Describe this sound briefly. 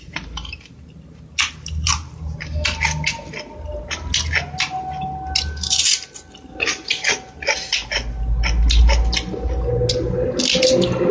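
Close-up mouth sounds of eating rice and chicken by hand: a long run of wet chewing and lip-smacking clicks, coming in clusters with short pauses between mouthfuls.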